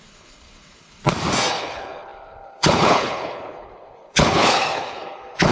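Four shots from a 9mm Taurus 905 snub-nose revolver, fired about one and a half seconds apart, each followed by a long ringing tail.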